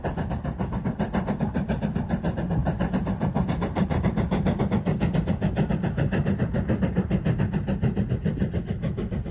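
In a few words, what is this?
steam locomotive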